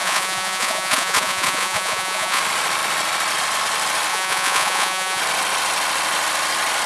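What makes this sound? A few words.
tractor engine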